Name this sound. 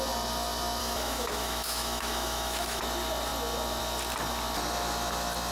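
blowtorch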